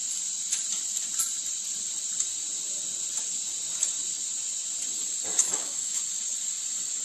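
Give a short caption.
Steady hiss of the gas-and-oxygen burner flames on an ampoule sealing machine.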